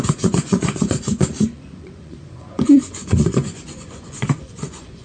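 Quick scratchy rubbing and tapping of hands handling things right at the microphone, stopping after a second and a half; a knock a little over three seconds in, followed by a few light taps.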